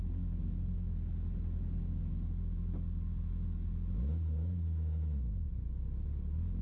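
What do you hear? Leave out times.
Rally car engine idling and running at low revs while the car creeps along at low speed. Its pitch rises and falls several times.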